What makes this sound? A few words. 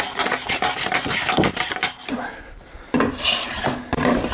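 hand plane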